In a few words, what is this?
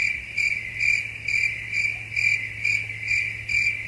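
cricket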